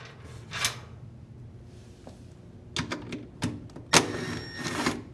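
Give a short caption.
A cordless power screwdriver whirs in several short runs as it backs out the screws of a washer's plastic belt cover, with sharp clicks and taps of the driver bit and screws between the runs.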